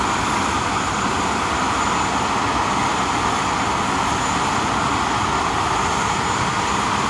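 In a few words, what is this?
jet engine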